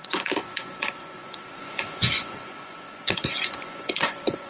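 Handling noise: irregular clicks and knocks with a couple of short rustles, as the handheld camera is moved and tilted down towards the bed, over a faint steady tone.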